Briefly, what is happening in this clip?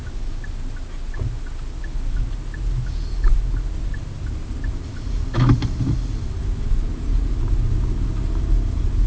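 Muffled steady low rumble of a car, heard from inside through a camera's protective case.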